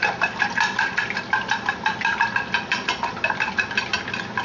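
Hand whisk lightly beating eggs in a ceramic bowl: rapid, regular clinks of metal against the bowl.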